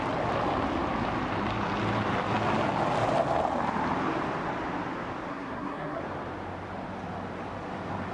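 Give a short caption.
Street traffic noise.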